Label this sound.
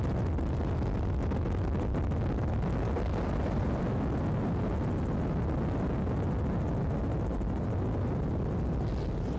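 engine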